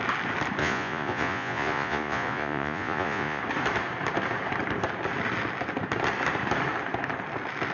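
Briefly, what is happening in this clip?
A dense, unbroken barrage of fireworks and firecrackers going off from many places at once, crackling and banging without pause.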